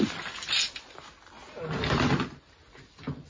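Hands rummaging through tools in a plastic storage box: a few separate knocks and clatters of plastic and metal, the loudest about one and a half seconds in.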